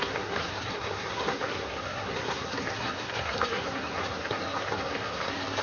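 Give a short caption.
Ash gourd slices cooking over a low gas flame in turmeric-spiced oil and the water they have released, with a steady crackling simmer-sizzle of small bubbles.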